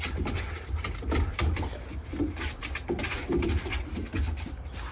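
Two Great Dane puppies playing rough: irregular scuffling, with a few short growls about halfway through.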